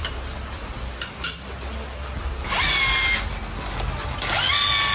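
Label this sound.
power tool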